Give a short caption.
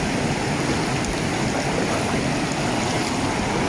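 Steady rush of a small, clear stream cascading over rocks in a little waterfall.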